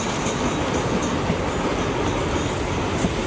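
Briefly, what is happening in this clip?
Alsthom AHK diesel-electric locomotive and its passenger coaches rolling past, the wheels clicking over rail joints and squealing as the train takes the points into the passing loop to stop.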